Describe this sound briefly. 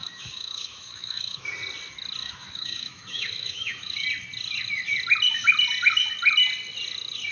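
Tropical woodland ambience.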